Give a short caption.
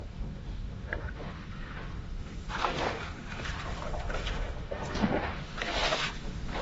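Small waves lapping and washing at the water's edge on a sandy, pebbly shore.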